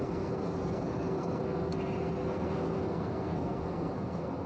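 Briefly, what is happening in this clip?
Cabin noise of an Airbus A321 in flight.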